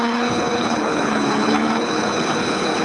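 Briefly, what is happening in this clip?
Motorcycle engine on the move.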